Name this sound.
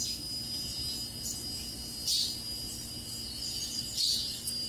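birds and insects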